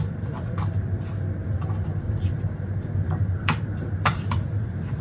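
Hands handling crab pieces while coating them in rice flour on a plate: faint scraping and light ticks, with a sharp click at the start and two louder clicks about half a second apart after three and a half seconds, as the crab shells knock against the plate. A low hum runs underneath.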